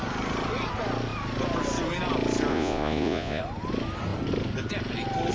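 A siren wailing, its pitch sweeping slowly up and falling away twice, over a steadily running vehicle engine.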